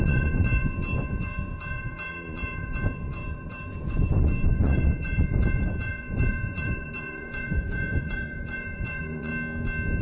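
BNSF freight train passing with a steady rumble of locomotive and cars, under a grade-crossing bell ringing steadily at about three strikes a second.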